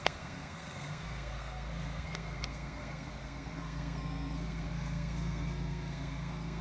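Car driving, heard from inside the cabin: a steady low drone of engine and road noise that grows louder about a second in. A few sharp clicks are heard over it, the loudest near the start.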